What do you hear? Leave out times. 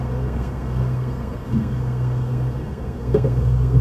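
Honey bees buzzing in the air around open wooden hives, with a few scattered knocks of wooden hive boxes being handled.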